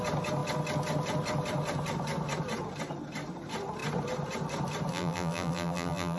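Husqvarna Viking domestic sewing machine stitching steadily in a rapid, even rhythm as it top-stitches through batting and several layers of fabric, easing off briefly about halfway through.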